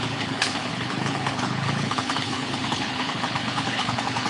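Small motorcycle engines running at low revs with a steady putter, and one brief click about half a second in.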